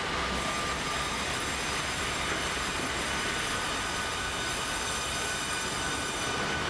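Ustunkarli UHM_120_H_T tandem vertical log bandsaw cutting a log as the hydraulic carriage carries it through the blades: a steady loud machine noise, with a high whine that sets in about half a second in and fades near the end as the cut finishes.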